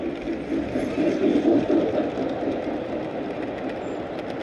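Steady rumble and light clicking of large-scale model train wheels rolling over the track, heard from on board the moving train, growing louder for about a second around the middle.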